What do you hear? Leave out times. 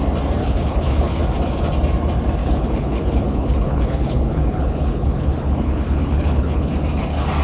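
NOHAB diesel locomotive's EMD two-stroke engine running steadily as the locomotive pulls slowly past.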